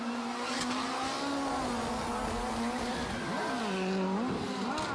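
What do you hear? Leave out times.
Ford Fiesta rally car's turbocharged four-cylinder engine held at high revs while spinning donuts, with the tyres squealing.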